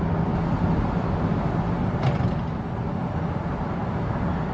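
Steady engine and tyre noise heard inside the cabin of a vehicle driving on a paved road, with a short sharp click about two seconds in.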